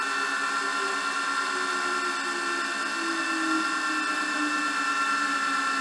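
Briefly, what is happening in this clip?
Wood lathe running with a steady high motor whine, sped up fourfold, while a pen blank spins and is waxed with a paper towel.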